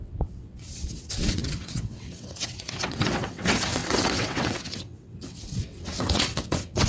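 Pages of a ruled paper notebook being turned by hand: the paper rustles and flaps in several swishes, with a few sharp snaps near the end.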